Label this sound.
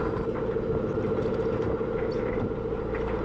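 boat machinery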